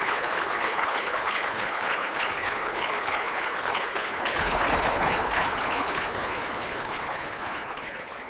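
Audience applauding, steady clapping from many hands that fades away near the end.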